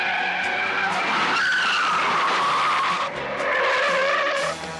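Car tyres screeching as cars brake hard to a stop: a long squeal that slides down in pitch, then a second, shorter squeal that cuts off sharply near the end.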